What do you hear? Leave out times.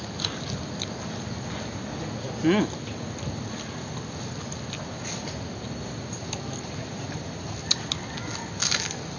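Steady high-pitched drone of crickets or other insects.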